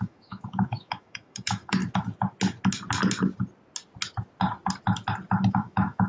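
Stick stirring old, settled paint in a small plastic jar, knocking and scraping against the sides in quick, irregular clicks that stop shortly before the end. The paint has separated from standing unused and is being mixed back up.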